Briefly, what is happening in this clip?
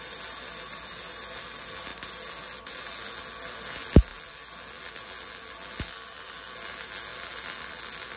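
Electric arc welder crackling and buzzing steadily as a V-band adapter is welded onto a 2.5-inch exhaust pipe.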